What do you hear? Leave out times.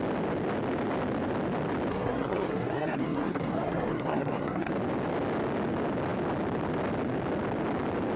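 Steady, loud rush of wind noise on the microphone mixed with the noise of a Mooney M20C light aircraft in flight at about 130–145 mph.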